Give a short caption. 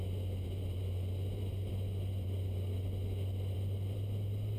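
Cessna 152's four-cylinder Lycoming O-235 engine and propeller running steadily in flight, heard from inside the cockpit. The low hum shifts pitch a few times.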